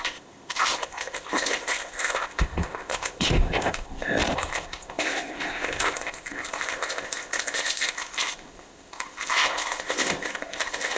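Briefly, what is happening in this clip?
Hands tearing open trading card packs and handling the cards: irregular clicking and rustling.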